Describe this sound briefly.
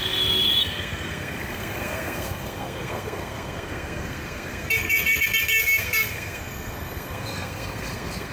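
City street traffic, with motorcycles, scooters and auto-rickshaws running past. Vehicle horns sound over it.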